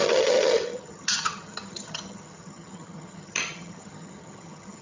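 A utensil knocking and scraping against a blender jar as ingredients are tipped in: a quick cluster of clicks in the first second, a few more taps about a second later, and one last knock near the middle.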